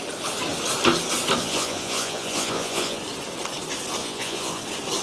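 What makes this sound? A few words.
stirring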